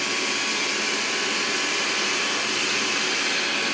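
Fadal 4020 CNC vertical mill cutting titanium with an end mill at 1200 RPM: a steady, even whir and hiss with a faint high whine. The cut runs smoothly, without chatter.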